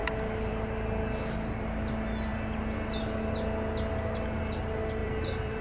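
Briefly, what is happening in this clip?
Airbus Helicopters EC135 heard from a distance as it hovers and sets down: a steady low rumble with a few held tones.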